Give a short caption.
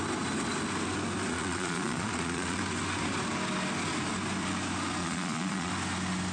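Kubota DC70 combine harvester running steadily under load while harvesting standing rice: an even diesel engine hum together with the noise of its cutter and threshing machinery.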